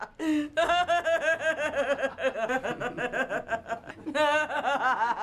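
Several people laughing together, a quick run of ha-ha-ha pulses with voices overlapping.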